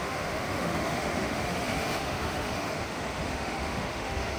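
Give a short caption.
Sea waves washing and breaking against shore rocks.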